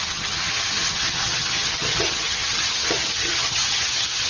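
Shredded papaya sizzling steadily in hot oil in a stainless steel wok while a spatula stirs it through.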